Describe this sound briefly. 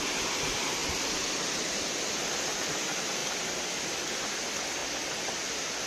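Steady rush of flowing and falling water from the waterfalls and stream: an even hiss without breaks or changes.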